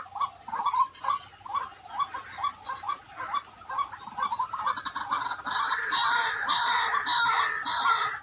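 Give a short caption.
Animal calls.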